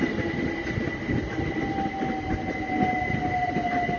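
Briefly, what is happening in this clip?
London Overground electric multiple unit running past on the rails. Its motor whine falls in pitch, a steady high squeal sounds over it, and the wheels clatter over the rail joints.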